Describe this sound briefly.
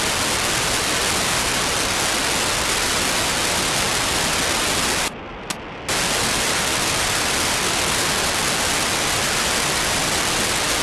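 Steady FM receiver hiss from an RTL-SDR tuned to BlueWalker-3's 437.5 MHz downlink.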